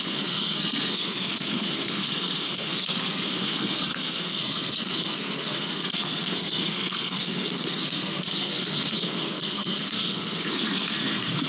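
Outdoor garden ambience: a steady hiss dotted with many small irregular ticks and pattering, with faint bird chirps.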